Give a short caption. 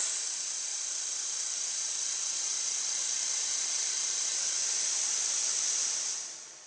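A steady high hiss.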